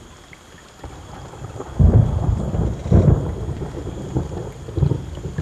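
Thunder rumbling from an approaching storm. It comes in about one and a half seconds in and swells in several rolls.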